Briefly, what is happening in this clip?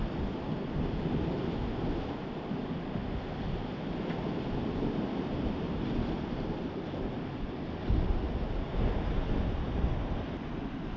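Sea surf washing against rocks.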